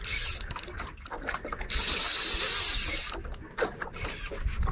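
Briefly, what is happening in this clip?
Conventional jigging reel being cranked by hand, its gears and ratchet whirring and clicking.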